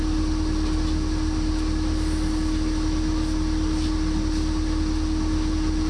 Sound effects > Vehicles
2005 New Flyer D40LF bus idling #2 (MiWay 0554)
I recorded the idling engine of a Mississauga Transit/MiWay bus. This is a recording of a 2005 New Flyer D40LF transit bus, equipped with a Cummins ISL I6 diesel engine and Voith D864.3E 4-speed automatic transmission. This bus was retired from service in 2023.
engine, isl, miway, d40lf, bus, flyer, 2005, cummins, transit, d40lfr, public, transmission, voith, truck, idle, new, transportation, mississauga, d40